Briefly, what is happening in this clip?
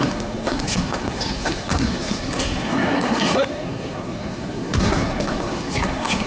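Table tennis ball clicking off rackets and table during a rally, a string of sharp clicks at irregular intervals.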